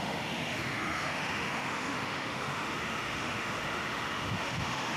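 Dyson Cinetic Big Ball vacuum cleaner running, a steady high rush of suction through its hose and pet grooming tool as the tool is worked through a dog's coat.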